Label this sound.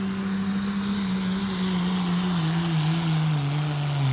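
diesel pickup engine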